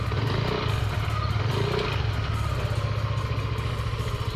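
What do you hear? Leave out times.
Yamaha Aerox scooter engine running with the rear wheel spinning.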